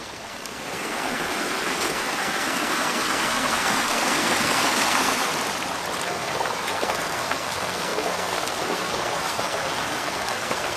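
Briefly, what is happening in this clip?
Waterfall splashing up close: a steady rush of falling water.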